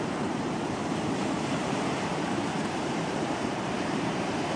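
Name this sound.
ocean waves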